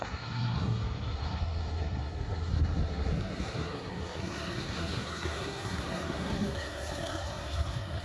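Single-engine Piper PA-28's piston engine and propeller running steadily as the plane comes in to land, with wind rumbling on the microphone.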